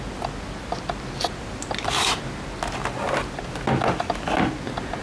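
A small cardboard model-aircraft box handled on a wooden desk: faint rustling and light ticks, then two sharp knocks about three and a half seconds in, under a second apart, as the box is turned over and knocked against the desktop.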